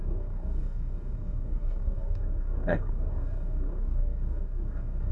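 A boat engine running steadily with a low, even drone.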